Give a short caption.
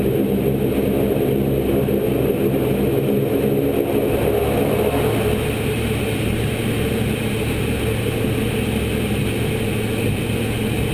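Saab 340's twin General Electric CT7 turboprop engines and propellers droning steadily, heard inside the cockpit as a stack of steady tones over a low rumble.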